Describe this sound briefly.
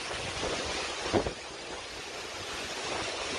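Hailstorm with strong wind.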